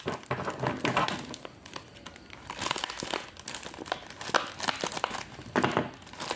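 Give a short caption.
Thin clear plastic bags crinkling and rustling as hands unwrap potted plants, in irregular bursts that start and stop.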